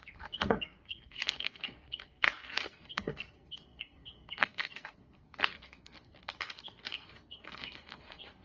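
Husk sheaths being torn and stripped off young bamboo shoots by hand: a run of irregular short rips and snaps. Small birds chirp faintly in the background.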